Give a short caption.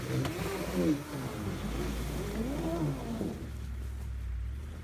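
Land Rover Discovery's engine revving up and down several times under load as it climbs out of icy water up a snowy bank, with a noisy wash of tyres churning water and slush.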